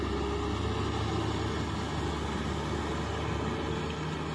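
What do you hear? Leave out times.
Kubota M6040SU tractor's diesel engine running steadily under load as it pulls a rotary tiller through deep mud.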